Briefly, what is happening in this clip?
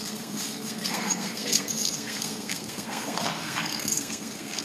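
Two dogs playing in a backyard: faint scattered rustles and footfalls of paws on dry grass and pine straw.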